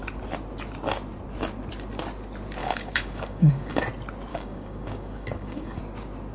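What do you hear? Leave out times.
Close eating sounds: crunchy bites and chewing of raw young eggplant and other fresh vegetables, with light clicks of spoons on plates.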